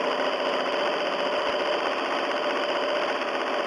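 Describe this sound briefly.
Home sewing machine running steadily, straight-stitching through the layers of a quilt as it is machine-quilted.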